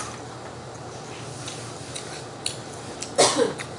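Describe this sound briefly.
Close mouth sounds of someone eating a snack: soft clicks and chewing.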